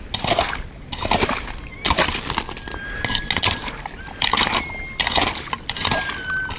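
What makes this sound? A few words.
digging tool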